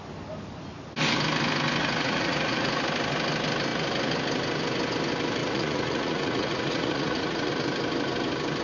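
A motor running steadily, as a continuous mechanical drone that cuts in abruptly about a second in.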